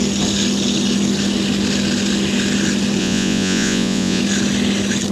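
Fidget spinner spinning, a steady high whirring hiss from its bearing that starts just after the beginning and cuts off suddenly with a click about four and a half seconds in.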